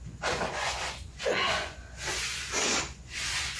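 A person breathing audibly, about five short breaths in and out in quick succession.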